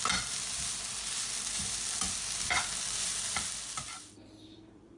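Vegetables sizzling in a hot frying pan while being stir-fried with a slotted spatula, which scrapes and taps the pan several times. The sizzle cuts off suddenly about four seconds in, leaving a faint low hum.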